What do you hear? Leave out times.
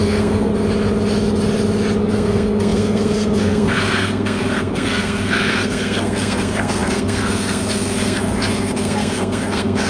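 Compressed-air blow gun hissing in short, uneven blasts as it blows dust out of the slots and windings of a 15 kW DC generator armature.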